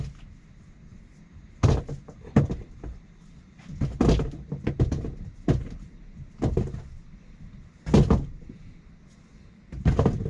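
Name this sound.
knocks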